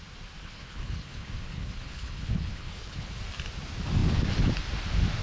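Rustling of dry leaf litter and twigs as the mushroom picker handles the freshly picked boletus and moves through the undergrowth, loudest for about a second near the end, over a low handling rumble on the microphone.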